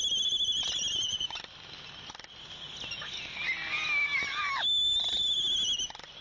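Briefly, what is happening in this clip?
Laysan albatrosses calling during a courtship dance.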